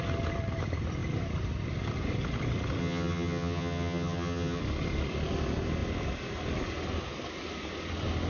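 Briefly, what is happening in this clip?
Dirt bike engine running while the bike is ridden, loud and continuous with the level rising and falling.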